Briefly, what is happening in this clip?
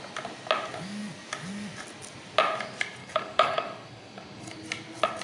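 Serrated kitchen knife slicing through bitter gourd and knocking on a wooden chopping board.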